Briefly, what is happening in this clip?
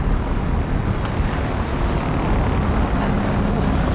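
Wind and road noise while riding a bicycle: a steady rush over a low rumble, with no distinct events.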